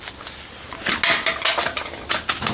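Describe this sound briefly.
Plastic film crinkling and tape being pulled off the roll in irregular ripping strokes, some with a squeak, as a horse's hoof is wrapped.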